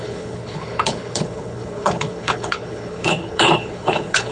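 A spoon tapping and scraping against a canning funnel and glass jars as caramelized onions are ladled into half-pint jars: a string of irregular light clicks and knocks, the last few with a brief ring.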